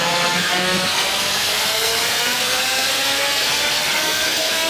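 Mitsubishi 4G63T turbocharged 2.0-litre inline-four engine pulling under load, its pitch rising slowly as it accelerates. A thin high whine climbs over the first couple of seconds.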